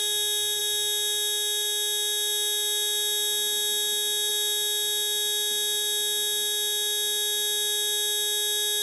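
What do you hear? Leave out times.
Mitsubishi forklift's electric horn sounding one continuous, steady buzzing tone that does not change in pitch.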